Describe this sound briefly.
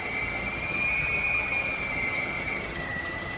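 A faint steady high-pitched whine.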